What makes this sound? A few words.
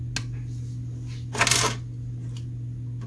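printer roller assembly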